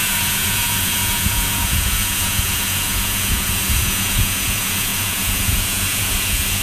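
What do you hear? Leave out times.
Hot-air rework station blowing with a steady hiss and a faint whine while the replacement charging jack is soldered onto a phone's charging board.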